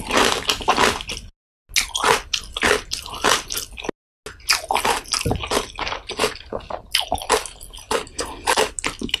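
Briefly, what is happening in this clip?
Close-miked eating: crisp biting and crunching with wet chewing and mouth sounds, as rapid dense clicks.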